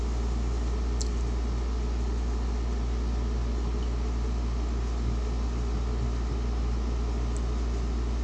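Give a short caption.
Steady low hum and hiss of a small room's background noise, like a fan or air conditioner, unchanging throughout, with a few faint clicks.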